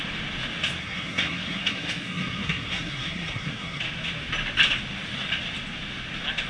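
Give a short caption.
Underground mine tour train running through a rock tunnel, heard from on board: a steady running noise from the cars on the track.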